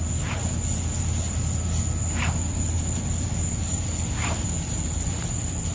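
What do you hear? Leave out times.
Night insects trilling in one steady, high, unbroken tone over a low hum.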